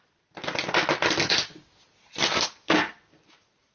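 A deck of oracle cards being shuffled by hand: a dense run of rapid card flicks lasting about a second, then two shorter bursts of shuffling near the end.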